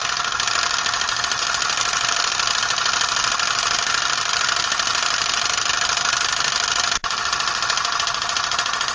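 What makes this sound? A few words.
film projector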